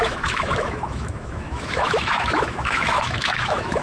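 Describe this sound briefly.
Irregular splashing and sloshing in shallow marsh water.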